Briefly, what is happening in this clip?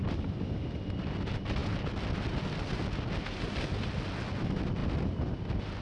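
Heavy wind buffeting the microphone on a moving motorcycle, with the 2005 BMW K1200S's inline-four engine running steadily underneath.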